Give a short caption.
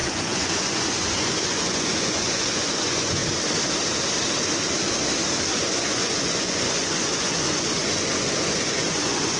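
Steady rushing of a shallow rocky river spilling over small waterfalls and rapids.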